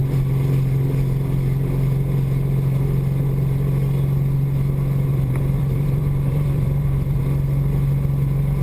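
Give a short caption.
Speedboat engine running steadily at speed, a constant low drone that holds the same pitch throughout.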